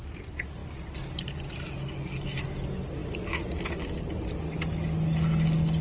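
A person biting into and chewing deep-fried, dry-rubbed chicken wings close to the microphone, with small wet clicks and crunches. A low steady closed-mouth hum starts about a second in and grows louder in the second half.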